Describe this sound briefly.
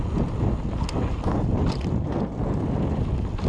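Mountain bike ridden along a dirt trail: tyres rumbling over the ground and the bike rattling over bumps, with wind on the microphone.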